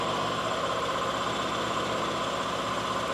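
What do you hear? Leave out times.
Steady hum of a running motor.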